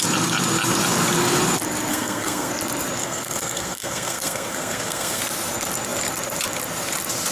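A dog licking soft-serve ice cream from a small cup: scattered wet smacks and clicks over the steady hum of an idling car, which drops in level about one and a half seconds in.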